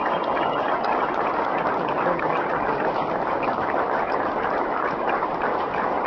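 Steady applause from a football crowd and the lined-up players, a dense, even patter of clapping.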